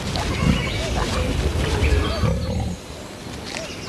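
Wild boar grunting low as it roots in grass and leaf litter for mushrooms; the grunting stops about three seconds in.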